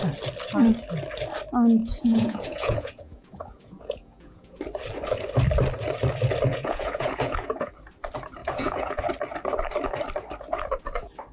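A whisk beating thick batter in a stainless steel bowl, in rapid scraping strokes. It pauses for a moment about two and a half seconds in, then runs on.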